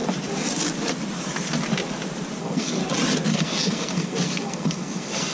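Scattered light knocks and rustling as the lid of a foam beehive is handled and set back in place over the inner cover and film.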